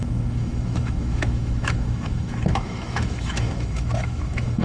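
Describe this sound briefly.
Light, irregular clicks and knocks of tools and plastic engine-bay parts being handled.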